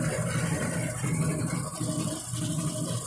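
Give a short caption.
Industrial popcorn machine running with a loud, steady motor hum.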